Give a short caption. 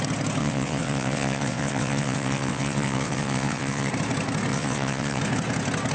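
Bentley-Packard special's Packard V12 aero engine running steadily through short open exhaust stubs that spit flame.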